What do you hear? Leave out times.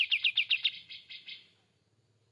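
A caged kapas tembak, a bulbul, singing loud, clear, rapid trilled phrases.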